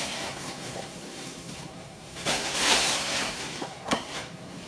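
Plastic bags rustling and crinkling as nylon-wrapped packets of pap are handled and dropped into a plastic sack, loudest about halfway through, with a short knock about four seconds in.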